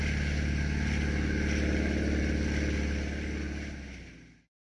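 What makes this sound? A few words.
engine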